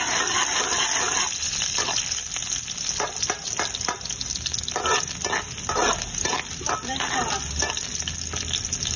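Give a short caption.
Chopped garlic and onion sizzling in hot oil in a wok, stirred with a spatula that scrapes and clicks against the metal pan. There is a steady frying hiss throughout, with many short scrapes and taps.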